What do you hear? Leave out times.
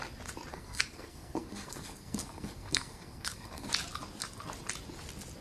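Close-up eating sounds: a person chewing and crunching mouthfuls of rice and crisp fried crackers.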